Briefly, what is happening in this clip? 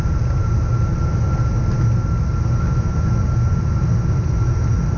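Steady cabin noise of a Boeing 777-236ER descending on approach, heard at a window seat over the wing: a loud low rumble of engines and airflow with a steady high whine.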